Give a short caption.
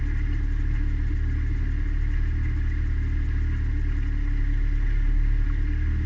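Mariner outboard motor pushing a small boat along, running at a steady, unchanging speed with a constant low drone.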